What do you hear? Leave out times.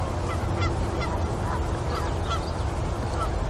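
A flock of geese honking: many short honks overlapping and repeating throughout, over a steady low rumble.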